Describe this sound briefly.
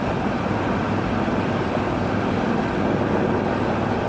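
Steady rush of vehicles travelling at highway speed, engines with tyre and wind noise, from a pack of motorcycles and the traffic around them.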